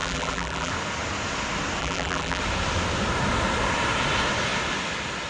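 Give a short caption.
Sea waves washing in and receding.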